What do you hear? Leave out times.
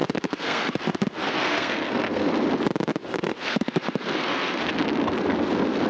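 Fireworks display: aerial shells bursting one after another, many reports close together with no real break.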